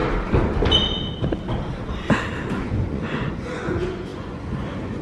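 Scattered thumps and footsteps of children running on a bare tile floor in a large, empty room, with a brief high squeak about a second in.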